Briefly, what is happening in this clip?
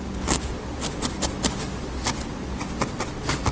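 Felting needle stabbing repeatedly into wool, shaping a needle-felted cat's nose.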